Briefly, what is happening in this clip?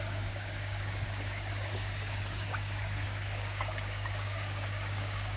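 Water trickling and running steadily in a koi tank, over a steady low hum.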